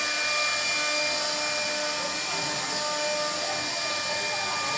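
CNC router spindle running with a steady high whine over a hiss as its bit carves into a wooden door panel.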